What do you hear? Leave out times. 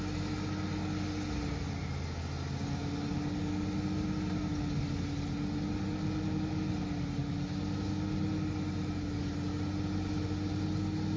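Caterpillar D7 bulldozer's diesel engine running steadily, its pitch dipping briefly now and then, with a faint steady high whine above it.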